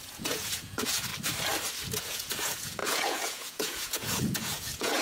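Shovel blade scraping and scooping through concrete mix in a metal wheelbarrow tray, in a string of short, faint strokes about once or twice a second.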